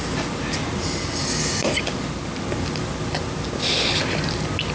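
A single sharp click about two seconds in, over low room noise, with a softer rustle near four seconds.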